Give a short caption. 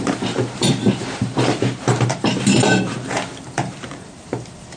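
Clinks, clicks and knocks of an AR-15 rifle being handled and settled onto a padded rest bag on a bench.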